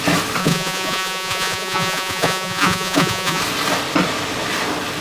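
Corned beef and cabbage sizzling in a frying pan while a wooden spoon stirs it, scraping and tapping the pan now and then.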